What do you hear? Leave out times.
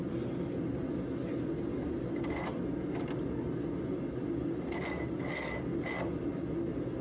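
Steady rushing noise of a forge running.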